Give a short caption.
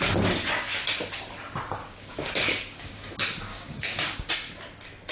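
Staffordshire bull terriers tussling, a run of short, irregular dog sounds and scuffles.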